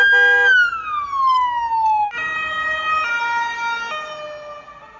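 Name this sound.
ambulance siren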